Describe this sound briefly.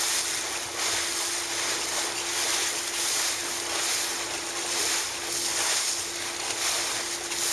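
Motorboat running at steady cruising speed: a constant engine drone under the rush of water spraying along the hull, with wind.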